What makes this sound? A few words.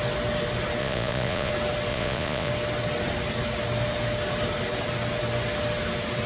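machine hum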